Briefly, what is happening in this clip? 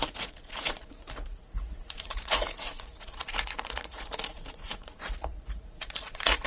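Foil baseball card packs being torn open and crinkled by hand, in repeated short bursts of tearing and crinkling.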